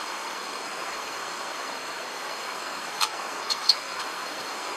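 Steady rushing water noise, with a few small sharp clicks and taps about three to four seconds in.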